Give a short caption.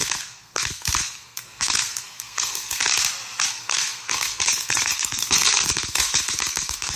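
Ground fountain fireworks going off.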